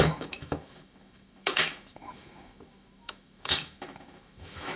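AR-15 upper and lower receivers being fitted back together: three sharp metal clicks and knocks, the loudest about three and a half seconds in, then a short soft rustle near the end.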